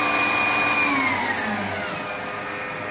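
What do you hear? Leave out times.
Front-loader garbage truck's engine revving up with a high hydraulic pump whine, held steady.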